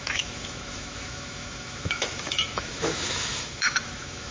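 Glass bottle's screw cap clicking as it is twisted open and handled, with a short hiss about three seconds in and one sharp, ringing clink near the end.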